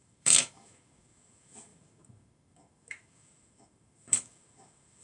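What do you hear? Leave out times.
Makeup compacts and brushes being handled and put down: a few sharp plastic clicks and taps.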